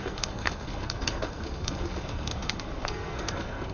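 Outdoor ambience with scattered short, high bird chirps at irregular intervals over a steady low background rumble.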